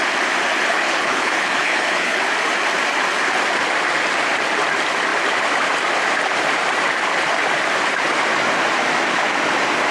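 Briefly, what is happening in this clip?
Rocky mountain brook running over boulders and stones.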